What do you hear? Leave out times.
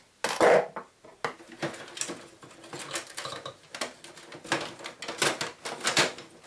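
Hard plastic and metal parts of an Epson XP-312 inkjet printer clicking, clattering and cracking as it is pulled and broken apart by hand.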